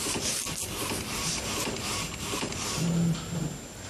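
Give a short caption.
Pangoo Jet A3 UV flatbed printer printing a nozzle check.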